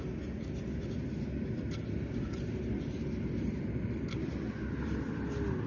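Steady low outdoor rumble, with a few faint clicks and scrapes as a damaged metal phone frame is picked up off the sand.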